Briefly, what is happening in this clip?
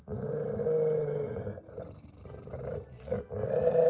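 A large dog growling at its food bowl, several long growls with short breaths between: food guarding against the kitten nosing in beside the bowl.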